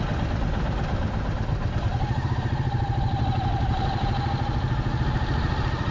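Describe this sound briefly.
Royal Enfield Meteor 350's single-cylinder engine running steadily while riding at town speed.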